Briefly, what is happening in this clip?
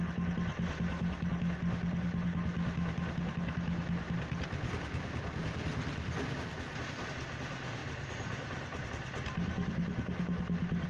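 Small commuter motorcycle engine idling, heard close at the exhaust silencer that is being modified to give it a KTM-like exhaust note.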